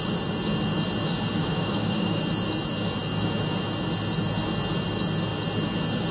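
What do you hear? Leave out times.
Small ultrasonic cleaner running with its water circulated by a small pump: a steady high hiss with several constant high tones over a low hum.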